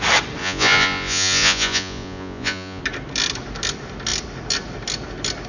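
Ratchet wrench backing out a 17 mm brake caliper bolt. A flurry of clicks and a short rattle come first. Then a steady run of single clicks follows, about two or three a second.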